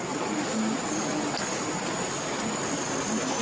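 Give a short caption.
Insects droning steadily in one thin, high tone, over faint outdoor background noise.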